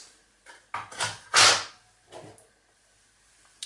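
Plastic alarm detector housings handled on a tabletop: a few short knocks and scrapes, the longest and loudest about one and a half seconds in, and a small click just before the end.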